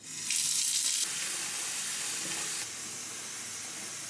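Water running from a bathtub tap as it is turned on: a louder gush for about a second, then a steady flow.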